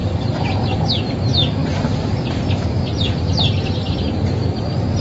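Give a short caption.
Chicks peeping over and over in quick clusters of short, high, falling peeps, as a brood calls while going up to roost in a tree after the hen.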